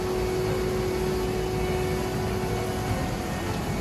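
Diesel engines of a Cat asphalt paver and a dump truck running steadily at close range while the truck's raised bed feeds asphalt into the paver. A steady whine sits over the low rumble and fades out about three seconds in.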